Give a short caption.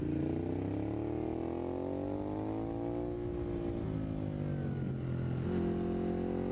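Ducati 821 Hypermotard SP's L-twin engine through a Termignoni exhaust, heard from on the bike, repeatedly climbing and falling in pitch as the rider accelerates and backs off through the bends, with several quick gear changes. Steady wind rush underneath.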